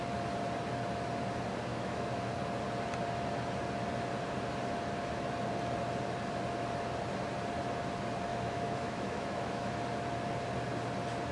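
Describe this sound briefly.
Blower of a Rheem hydronic forced-air air handler running steadily in a heating cycle: an even rush of air with a steady hum-like tone through it.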